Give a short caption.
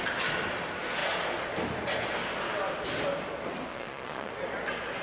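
Indistinct voices of players and spectators in an ice rink during a hockey game, with scattered thuds and slams of pucks, sticks and bodies against the boards and glass.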